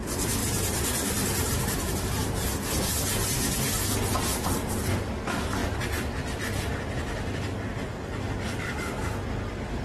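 Charcoal scratching and rubbing against drawing paper in quick back-and-forth strokes. The strokes are densest and loudest in the first half and become fainter and sparser later on.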